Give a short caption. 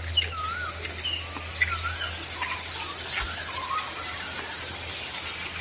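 Rural ambience: a steady high-pitched insect drone with many short bird chirps and calls over it, and a low rumble that comes and goes.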